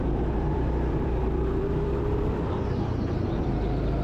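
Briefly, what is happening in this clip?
Go-kart running laps onboard.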